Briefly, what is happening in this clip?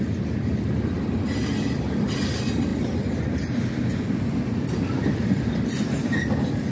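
Freight train cars rolling past at speed: a steady heavy rumble of steel wheels on the rails.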